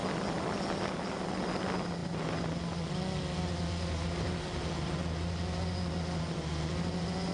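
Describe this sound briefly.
Multirotor drone's motors and propellers humming steadily, the pitch wavering slightly as it flies.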